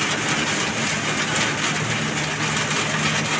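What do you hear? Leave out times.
Turmeric grading machine running: a steady low motor hum under a dense rattle of dried turmeric fingers shaking over its mesh screen.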